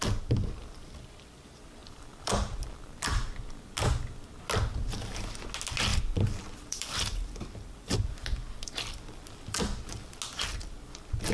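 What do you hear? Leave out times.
Thick, creamy slime with foam beads being kneaded, squeezed and stretched by hand, giving irregular sharp clicks and pops.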